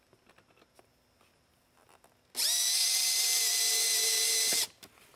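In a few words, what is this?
cordless drill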